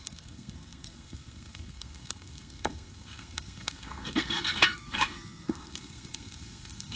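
Sliced onions sizzling as they fry in a pan over a wood fire, with scattered sharp crackles. About four seconds in comes a louder second or so of metal scraping and clatter as the pan is shifted on the wire grill grate.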